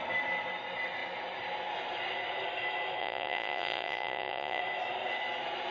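Lionel RailSounds diesel engine sound from a toy O-gauge GP38 locomotive's onboard speaker, a steady engine drone with a few held tones, mixed with the running of the model's dual motors on the track. It dips slightly about a second in and then holds steady.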